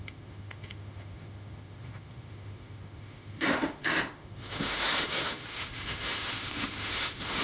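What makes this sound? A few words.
plastic wrapping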